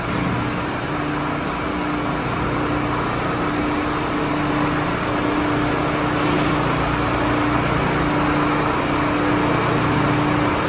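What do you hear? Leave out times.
Steady rumble of a subway station platform.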